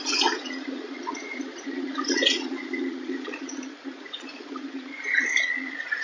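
Muddy floodwater rushing across a dirt road: a steady wash of running water with small splashes and gurgles, over a faint steady hum.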